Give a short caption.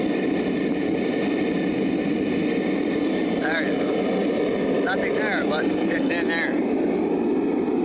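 Propane burner of a Devil Forge melting furnace running, a loud steady rush that the owner likens to a jet engine.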